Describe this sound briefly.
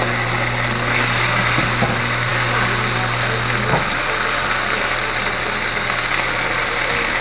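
Chicken cutlets sizzling steadily as they pan-fry in butter and olive oil in a skillet.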